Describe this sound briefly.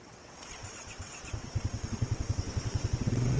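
2016 Polaris Sportsman 570 ATV's single-cylinder engine running under way, its pitch rising and falling with the throttle.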